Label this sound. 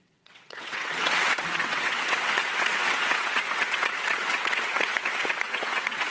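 applause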